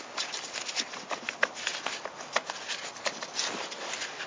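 Ignition coils being worked out of their plug wells on a Toyota VVT-i engine by gloved hands: a quick, irregular run of plastic clicks, knocks and scrapes, with glove rustle.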